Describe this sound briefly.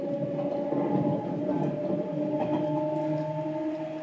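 Seibu 2000 series electric train running.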